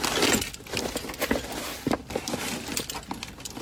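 A cardboard shipping box being opened by hand: irregular rustling, crinkling and tearing of tape and packaging, with scattered small clicks and a louder tearing rustle about half a second in.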